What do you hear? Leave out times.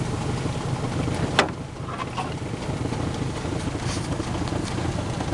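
Steady low hum of a small motor running, with a few sharp clicks and knocks scattered through it.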